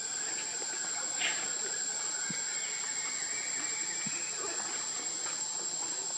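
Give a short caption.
Steady, high-pitched drone of insects in the forest.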